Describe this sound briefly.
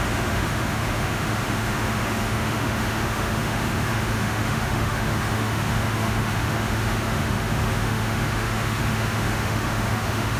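Car ferry's engines humming steadily under a constant rush of propeller wash churning the water astern.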